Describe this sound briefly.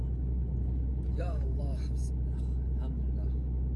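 Diesel truck engine running under way, a steady low drone heard from inside the cab.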